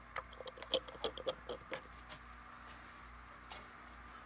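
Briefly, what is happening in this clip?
Plastic gallon jug of nutrient water being handled and shaken to mix in pH adjuster.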